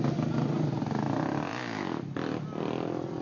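Four-wheeler (ATV) and dirt bike engines running and revving together, with the engine pitch sweeping up and down about halfway through as one of them speeds up.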